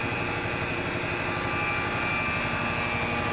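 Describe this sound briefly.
Rotary claw vacuum blowers of a soil vapor extraction system running inside their enclosure.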